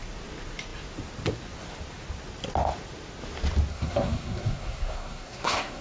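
A small ball dropped by a miniature schnauzer knocks into a jam jar about two and a half seconds in, a sharp knock with a short ring. Soft thumps and scuffs of the dog moving on the carpet follow, and there is another sharp click near the end.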